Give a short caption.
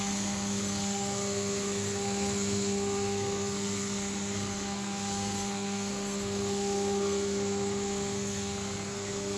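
Steady electric hum of the running motors and machinery of a feed pellet production line: a low tone with a few higher tones above it, holding level with no breaks.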